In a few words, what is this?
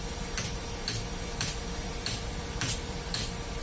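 hammer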